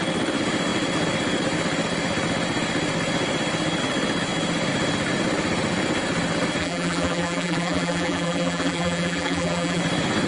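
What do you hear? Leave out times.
A few light clicks.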